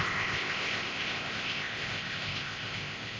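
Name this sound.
model train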